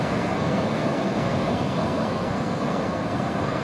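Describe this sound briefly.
Pacific Ocean surf breaking on a sandy beach: a continuous wash of waves that grows slightly louder and softer in turn.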